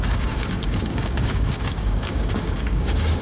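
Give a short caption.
A few faint, scattered light clicks as a small screwdriver picks at the valve keepers under a compressed valve spring, over a low steady background rumble.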